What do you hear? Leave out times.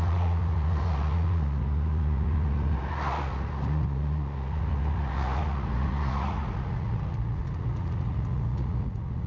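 A 2008 Acura TSX's four-cylinder engine and road noise heard from inside the cabin while driving.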